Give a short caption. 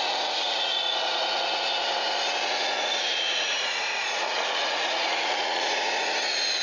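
1/14-scale radio-controlled construction model running, with a steady engine-like drone and motor whine.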